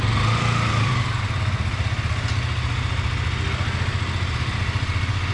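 A KTM Duke 125's single-cylinder four-stroke engine idling steadily with an even pulse, freshly started.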